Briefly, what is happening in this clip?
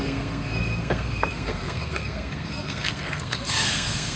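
Outdoor crowd ambience.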